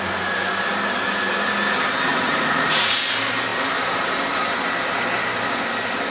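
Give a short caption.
Subway train running on the nearby line.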